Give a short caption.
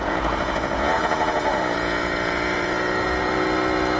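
A Jawa 20 Pionýr moped's 50 cc single-cylinder two-stroke engine running under way.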